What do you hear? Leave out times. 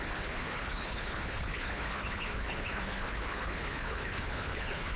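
Forest ambience: a steady wash of noise with scattered high chirps from birds.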